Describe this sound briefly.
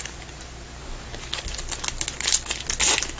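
Foil wrappers of 2021 Panini Contenders football card packs crinkling and tearing as they are pulled open by hand, in irregular crackly bursts.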